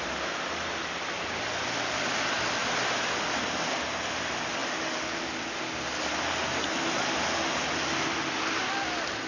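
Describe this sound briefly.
Sea waves washing.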